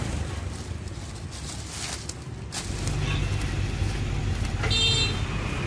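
Street traffic: motorbike engines running by, with a short high horn beep near the end.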